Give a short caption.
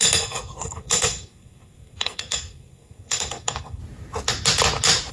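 Plastic toothbrush tapped and scratched against a wooden floor, in five short bursts of quick clicking.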